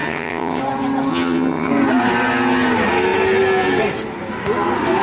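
Several calves mooing, long drawn-out calls at different pitches that overlap one another.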